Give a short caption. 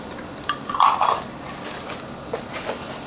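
A metal spoon and glass jars handled on a kitchen counter.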